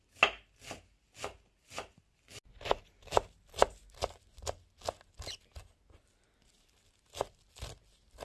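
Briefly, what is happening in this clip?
Kitchen knife chopping fresh green herbs on a wooden cutting board.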